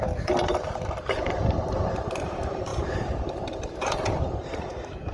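Stunt scooter rolling over rough asphalt: a steady wheel rumble broken by a few sharp clicks and rattles from the scooter.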